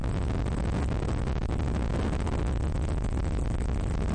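Loud, steady, distorted rushing noise on the onboard audio of a Skywalker 1900 FPV plane in flight, with no clear motor note standing out.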